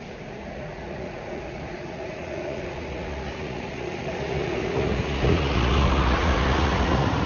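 A motor vehicle approaching and driving past, its engine and tyre noise growing steadily louder to a peak about five seconds in, then easing off slightly.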